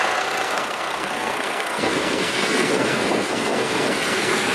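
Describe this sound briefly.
Tractor engines running as a vintage tractor drives past.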